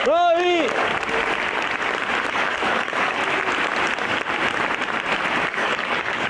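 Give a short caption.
Audience applauding steadily.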